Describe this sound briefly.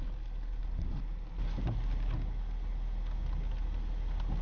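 Jeep Wrangler driving through a deep muddy puddle.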